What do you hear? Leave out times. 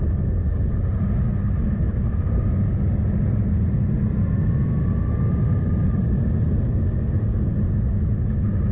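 Suzuki GSX-S 1000 motorcycle's inline-four engine running while riding, under heavy wind noise on the action camera's microphone.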